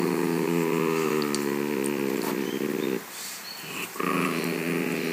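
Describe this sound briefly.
Chihuahua growling at a poodle that is nosing at its mouth.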